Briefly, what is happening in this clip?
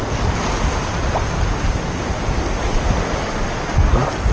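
Steady wash of small sea waves in shallow surf.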